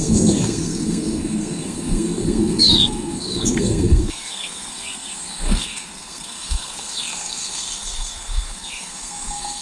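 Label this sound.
bird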